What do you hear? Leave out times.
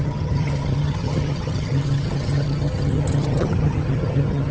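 Wind buffeting the microphone while cycling through city streets.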